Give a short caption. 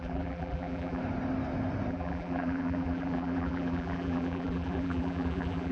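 A British Rail Class 60 diesel freight locomotive hauling loaded stone wagons passes slowly, with a steady engine hum and the running noise of the train.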